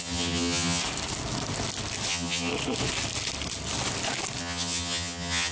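Bubble wrap and plastic packaging being handled and pulled apart by hand: a continuous, irregular crinkling and crackling.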